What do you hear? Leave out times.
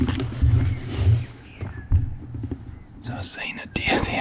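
Close handling noise of camera gear: rustling, clicks and knocks as a camera and tripod are handled and set up, with dull thumps of handling on the microphone.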